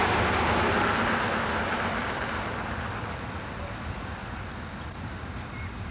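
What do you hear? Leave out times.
Conrail GE diesel locomotives approaching with a train of empty coal cars, engines and wheels running.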